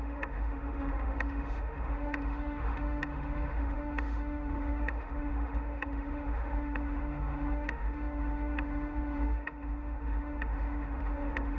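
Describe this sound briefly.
Wind buffeting the microphone of a GoPro on a moving bicycle, with a steady hum and frequent light ticks and rattles from the bike rolling over pavement.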